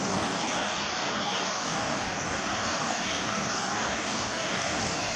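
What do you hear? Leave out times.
Steady roar of freeway traffic, tyres on wet pavement.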